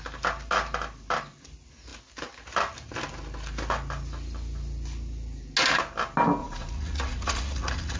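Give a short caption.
Banana leaves rustling and crinkling as they are folded around a mound of sticky rice, with scrapes and taps on a metal tray.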